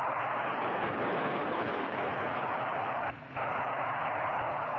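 Loud FM radio hiss from a receiver tuned to the 145 MHz downlink of an amateur radio satellite, with no voice on the channel. It dips briefly about two-thirds of the way through.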